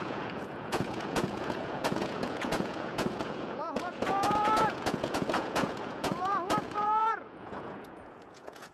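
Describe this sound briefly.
Volleys of rifle gunfire, many rapid shots overlapping, with men shouting over them.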